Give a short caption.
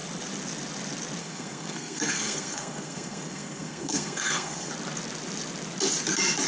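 Curry gravy with pasta bubbling in a stainless steel pan with a steady sizzle, while it is stirred with a cooking spoon that scrapes and knocks against the pan about half a dozen times.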